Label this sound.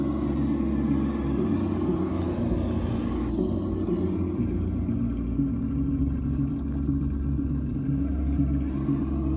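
RC sound module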